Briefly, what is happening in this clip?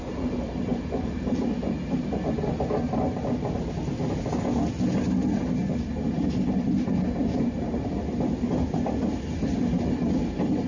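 A train of LNER Mark 4 passenger coaches rolling slowly past along the platform: a steady rumble of wheels on the rails, with irregular clicks and clacks from the wheels over the track.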